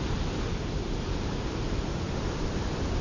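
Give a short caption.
Ocean surf washing onto a beach: a continuous rushing noise that swells and ebbs.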